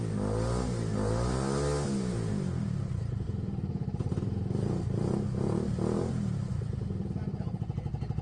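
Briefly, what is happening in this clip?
Benelli Velvet scooter's single-cylinder four-stroke engine running on its original ignition coil, just after starting.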